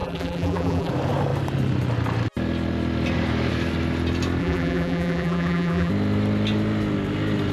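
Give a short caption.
Motorcycle engine running at fairly steady revs while riding, its pitch drifting gently up and down.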